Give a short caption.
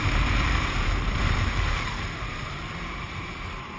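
Yamaha snowmobile engine running at speed.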